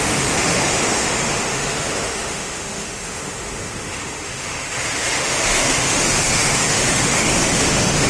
Soundscapes > Nature
250730 055349 PH Ocean waves at White Beach
Ocean waves at White Beach, Puerto Galera (binaural, please use headset for 3D effects). I made this recording in the morning, from the terrace of an hotel located at White Beach, a beautiful sand beach in the surroundings of Puerto Galera (Oriental Mindoro, Philippines). Recorded in July 2025 with a Zoom H5studio and Ohrwurm 3D binaural microphones. Fade in/out and high pass filter at 60Hz -6dB/oct applied in Audacity. (If you want to use this sound as a mono audio file, you may have to delete one channel to avoid phase issues).
splashing, surfing, splash, binaural, field-recording, morning, ambience, Pacific, Philippines, atmosphere, ocean, Puerto-Galera, sand, soundscape, beach, white-noise, surf, sea-waves, waves, sea, shore, relaxing, wave, coast, nature